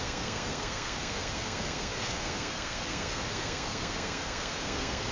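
Steady, loud static-like hiss, even across all pitches: a noise overlay masking a blocked section of the soundtrack.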